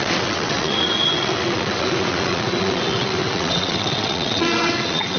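Steady road traffic noise with vehicle horns tooting now and then, including a short horn blast about four and a half seconds in.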